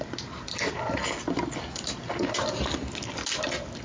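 Close-miked eating: two people chewing and biting on braised chicken feet adobo, with irregular sharp wet clicks and smacks.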